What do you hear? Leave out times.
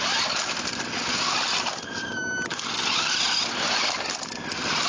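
Small electric motors and plastic gearboxes of two chained toy remote-control cars whining and grinding as they strain against each other.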